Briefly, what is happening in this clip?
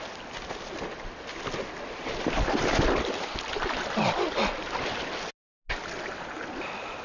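Creek water rushing steadily over rocks.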